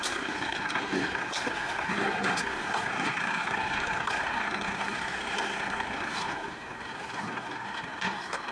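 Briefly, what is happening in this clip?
Sugarcane grab loader's engine running steadily as the machine drives with a load of cane in its grab, with sharp knocks and clanks scattered throughout.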